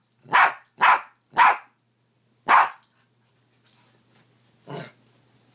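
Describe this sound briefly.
A dog barking.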